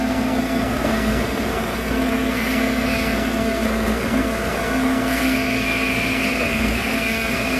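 Concrete mixer pump running steadily while pumping concrete through its delivery hose. A low tone in the machine's sound drops out and returns every couple of seconds, and a high whine comes in about five seconds in.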